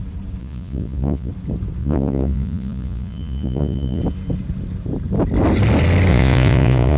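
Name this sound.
SUV engine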